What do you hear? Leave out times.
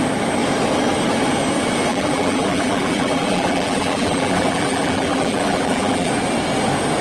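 Twin Allison 250 turboshaft engines of an Aerospatiale AS355F2 TwinStar helicopter running steadily on the ground with the rotors turning: an even rush of turbine and rotor noise with a steady high whine over it.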